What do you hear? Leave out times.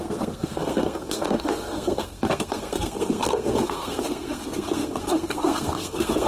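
Shoe being polished by hand: continuous irregular rubbing strokes on the leather, with scattered small clicks and crackles.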